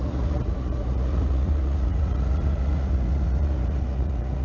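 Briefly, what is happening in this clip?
Motorcycle engine running at road speed, heard from on the bike, under heavy wind rumble on the microphone.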